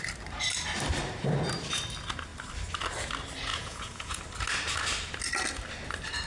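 Small clicks and light scrapes of a screwdriver working the terminal screw of a plastic double-pole breaker as a wire is fastened in, with a couple of sharper clicks a little after four and a half seconds in.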